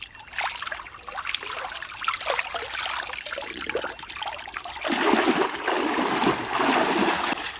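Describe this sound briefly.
Water splashing and trickling as a king crab is rinsed and handled by hand in a shallow muddy pool: a short spell of splashing, a lull.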